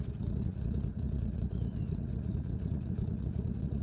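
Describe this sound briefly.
1974 Ford F-250's 300 cubic-inch (4.9 L) inline-six idling while still cold, a steady low exhaust sound heard close at the tailpipe.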